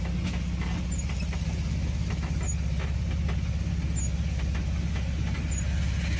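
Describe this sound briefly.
Air-cooled VW Kombi engine running steadily under way, heard from inside the cab, with tyre hiss from the wet road.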